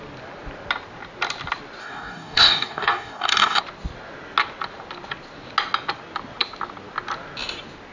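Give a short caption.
Scattered metallic clicks and clinks of a wrench and socket ratchet loosening the clutch bolts on a BMW airhead engine's flywheel.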